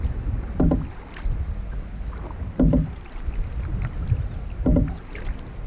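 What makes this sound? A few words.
canoe paddle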